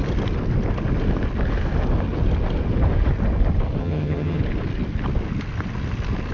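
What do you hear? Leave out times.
Wind rushing over the microphone mixed with the rumble and rattle of a mountain bike being ridden over a rough dirt trail, as a steady loud noise that swells and dips.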